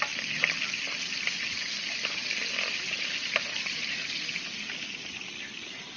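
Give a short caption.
Chopped peppers frying in oil in a pan, a steady sizzle, with a few light clicks of a spoon stirring against the pan.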